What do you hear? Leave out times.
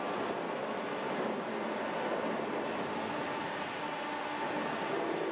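Steady, loud hiss of water spray quenching a large steel shaft as it turns through an induction-hardening coil, the water flashing to steam on the red-hot steel, with a low steady hum underneath.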